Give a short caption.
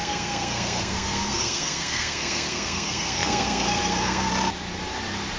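Go-kart engines running and revving as karts pass on the track, the engine pitch rising and falling.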